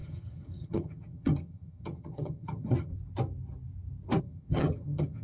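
Irregular light knocks and clicks of hands working with parts and fittings inside a stripped car interior, about ten in all, the loudest about four and a half seconds in, over a steady low hum.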